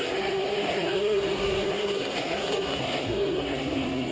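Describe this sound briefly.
Super Late Model stock car's V8 racing engine under full throttle, heard from inside the cockpit.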